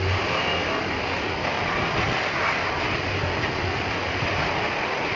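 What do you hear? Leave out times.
Electric polishing motor running steadily, its buffing wheel rubbing against an aluminium motorbike hub brake plate that is held against it.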